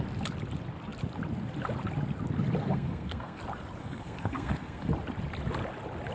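Wind buffeting the microphone in a low, uneven rumble, with scattered faint clicks and ticks.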